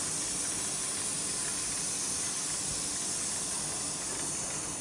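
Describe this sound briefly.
Airless paint spray gun of a HYVST SPT 490 sprayer hissing steadily as it atomizes paint under high pressure. The hiss starts at once when the trigger is pulled.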